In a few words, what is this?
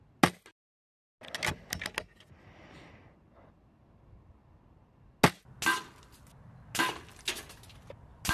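air rifle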